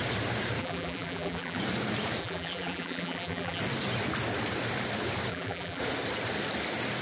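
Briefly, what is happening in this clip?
A stream running steadily, an even rush of water that holds for the whole stretch.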